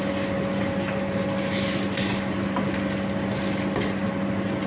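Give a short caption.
Scattered clinks and knocks of spice jars and a wooden spoon against a cooking pot.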